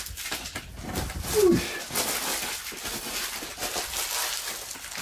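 Foil card-pack wrappers crinkling and rustling as the trash is gathered up, with one short vocal sound falling in pitch a little under two seconds in.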